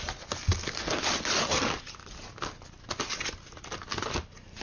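Crinkling and tearing of marker packaging handled and opened by hand, in irregular bursts that are busiest in the first two seconds.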